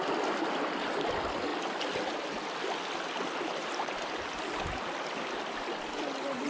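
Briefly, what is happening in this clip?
Shallow creek water flowing and rippling under and around logs, a steady rushing sound.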